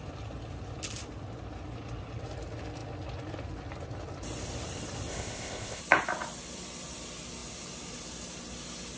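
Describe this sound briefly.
Broth bubbling at a boil in a stainless steel pot, with scattered clinks and taps of utensils.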